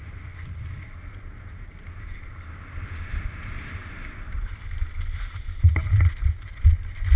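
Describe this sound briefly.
Mountain bike descending a dirt trail, with wind buffeting a helmet-mounted camera's microphone and tyres rolling over dirt and gravel.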